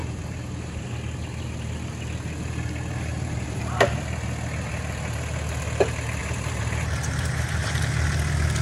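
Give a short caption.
An off-road 4x4's engine revving hard close by.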